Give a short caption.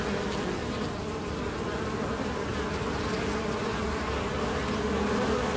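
Many honeybees buzzing at the hive entrance as foragers fly in and out, a steady hum of several overlapping pitches.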